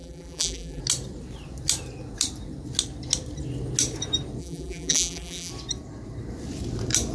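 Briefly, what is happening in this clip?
Bonsai pruning shears snipping the branches of a water jasmine (Wrightia religiosa) tree.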